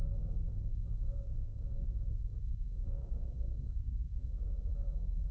Anykščiai, Lithuania, singing electricity pole
contact microphones on a grounding wire of electricity pole
November 2016